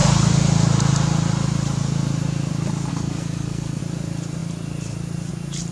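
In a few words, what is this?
motor vehicle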